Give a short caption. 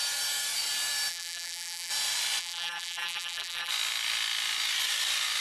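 Electric hair clippers running steadily, buzzing as they cut through a woman's bob at the side of her head.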